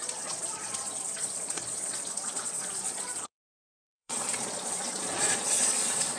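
Lauki kofta curry gravy simmering in a steel kadhai, a steady bubbling hiss. The sound cuts out completely for under a second about halfway through.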